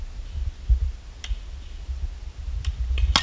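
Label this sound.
paintball marker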